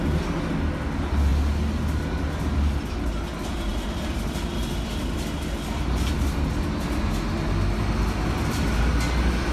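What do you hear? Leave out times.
Scania K280UB city bus's rear-mounted five-cylinder diesel engine droning, with road noise, heard from the back seats inside the cabin as the bus drives.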